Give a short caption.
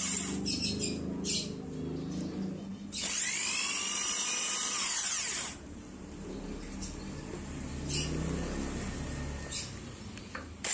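Corded electric drill boring into a hard, dry driftwood branch in three goes.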